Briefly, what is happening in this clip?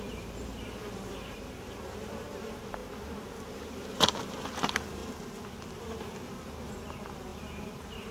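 Honey bees buzzing in a steady, even hum, the sound of a calm colony on an open hive frame.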